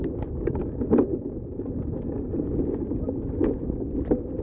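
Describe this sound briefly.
Hardtail mountain bike riding fast down a rough dirt trail.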